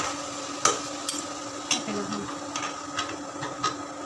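A metal utensil clinks and scrapes against a stone-coated pan as spaghetti is tossed and mixed into tomato sauce. There are about seven light knocks at uneven intervals, the sharpest a little under a second in. Under them runs a steady hum from the induction cooktop.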